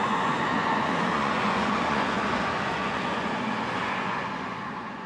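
Three F-16 Fighting Falcon fighter jets passing overhead in formation: a steady rushing jet-engine roar that begins to fade away about four seconds in.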